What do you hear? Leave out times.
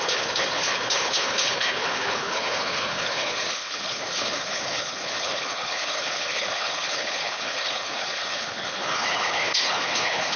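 A gas torch flame hissing steadily as it heats a wrapped steel collar.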